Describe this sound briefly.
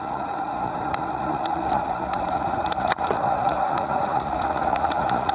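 A bicycle being ridden on a paved road, heard through a camera mounted on the bike: steady rolling road and wind noise with scattered sharp clicks and knocks from the mount and frame over bumps.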